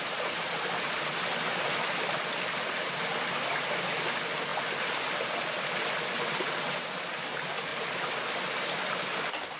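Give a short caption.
Steady rushing of flowing water, like a forest stream, that shifts slightly in level a few times.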